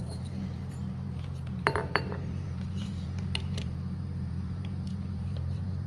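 A steel dial caliper and a steel driveshaft yoke flange clink and tap as they are handled and set against each other. The loudest is a quick group of three or four ringing metal clicks about two seconds in, with single clicks before and after. A steady low hum runs underneath.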